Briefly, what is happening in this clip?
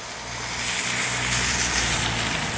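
Two vehicles passing one after the other on a rain-soaked road, their tyres hissing through the surface water.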